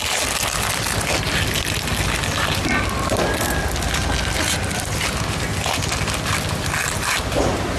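Metal spoon scraping into a whole grilled snakehead fish and breaking through its crisp charred skin: soft scattered crackles and scrapes, thickest about half a second in and again near the end.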